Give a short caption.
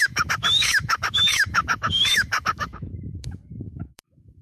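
Gray francolin calling.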